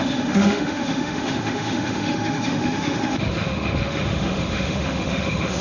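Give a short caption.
Metal lathe running steadily while a spinning tap, used as a hob, cuts the teeth of a brass worm wheel.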